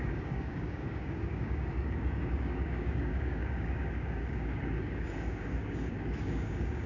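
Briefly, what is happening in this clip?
A pair of GE C44EMi diesel-electric locomotives running as they move slowly through a yard.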